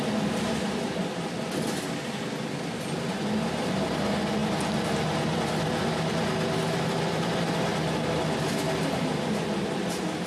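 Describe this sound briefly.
Scania diesel engine and drivetrain of a Wright Solar single-deck bus heard from inside the passenger saloon while it drives.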